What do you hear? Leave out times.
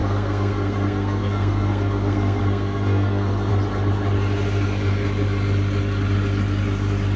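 Reef aquarium's pump equipment humming steadily: a low electrical buzz with a row of overtones above it, over a faint wash of moving water.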